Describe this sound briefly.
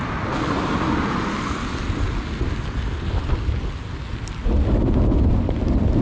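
Thunder rumbling in a thunderstorm, with rain falling. The rumble slowly builds.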